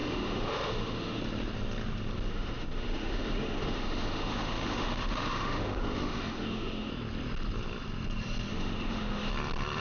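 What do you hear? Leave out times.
Dirt bike engine ridden hard, heard close up: its pitch rises and falls again and again as the throttle opens and closes and the gears change, with wind rumbling on the microphone.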